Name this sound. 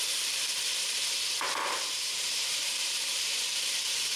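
frying food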